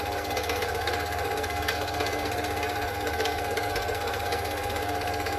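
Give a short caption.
Super 8 film projector running, a steady mechanical whirr and clatter with a low hum.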